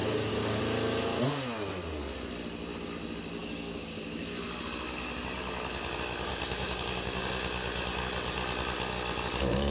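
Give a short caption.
Stihl MS 391 two-stroke chainsaw revving briefly and dropping back to idle.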